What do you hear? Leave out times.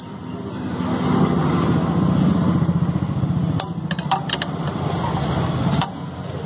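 Metal tools clinking and tapping as a Y-puller holding tool is handled and fitted onto a scooter's variator fan plate.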